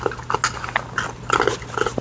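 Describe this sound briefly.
Raccoons, a mother and her young, crunching and chewing dry kibble right at the microphone.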